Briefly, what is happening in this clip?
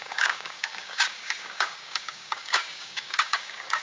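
Small aluminium folding camp table being folded up by hand.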